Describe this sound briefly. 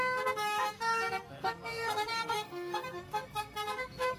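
Basuri multi-tone telolet horn on a tour bus playing a fast tune of short notes that step up and down in pitch, over the low running of the bus's engine.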